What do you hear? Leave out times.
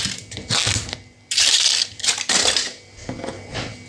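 Repeated short bursts of crackling and rustling as bread is handled and torn apart close to the microphone, done as ASMR.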